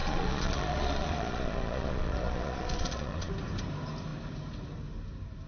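Road noise inside a moving van's cab: a steady low engine and tyre rumble with a few light clicks and rattles. It fades out gradually over the last few seconds.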